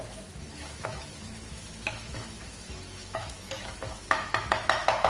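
Wooden spatula stirring and scraping frying onions and ginger around a nonstick frying pan, with the oil sizzling. Near the end comes a quick run of louder scraping strokes.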